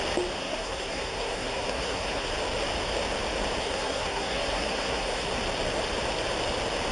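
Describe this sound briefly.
Steady rushing of flowing water, like a nearby stream.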